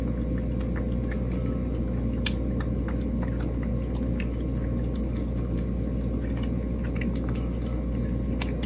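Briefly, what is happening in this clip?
Cat eating from a bowl.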